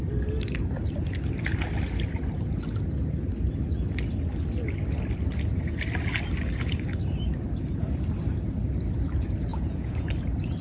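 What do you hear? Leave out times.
Seawater lapping and splashing against shoreline rocks, under a heavy low rumble of wind on the microphone.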